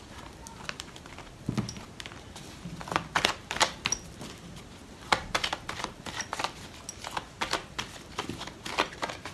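A deck of fortune-telling cards being shuffled by hand: faint, irregular flicking and sliding of cards against each other, with a scatter of light clicks.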